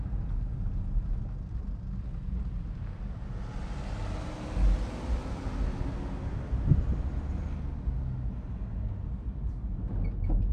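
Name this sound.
tram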